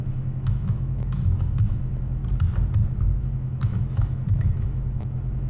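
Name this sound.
computer keyboard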